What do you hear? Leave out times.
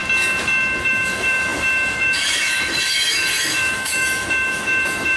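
Freight cars of a long mixed freight train rolling past at close range: a dense, steady rumble of steel wheels on rail with a regular clacking of wheel sets over the joints, under a steady high-pitched squeal.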